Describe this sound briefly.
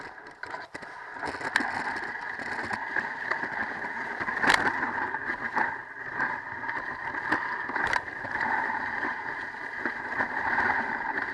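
Sled runners sliding and scraping over packed snow at speed in a steady hiss, with a few sharp knocks as the sled hits bumps in the track.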